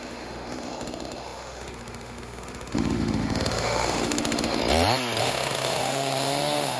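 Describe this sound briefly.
Echo CS-4510 two-stroke chainsaw revving and cutting through a log, its engine pitch rising and falling over and over as the throttle is worked in the cut.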